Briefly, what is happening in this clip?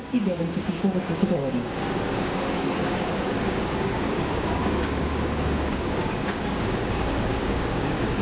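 Cabin noise of a New Flyer XN40 Xcelsior city bus under way, with the steady drone of its Cummins ISL-G inline-six natural-gas engine and a thin steady whine.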